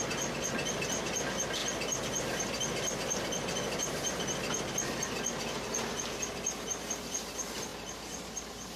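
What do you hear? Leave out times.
Tractor-powered crop thresher running under load as dried plants are fed into its hopper.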